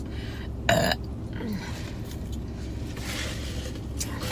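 A short burp about a second in.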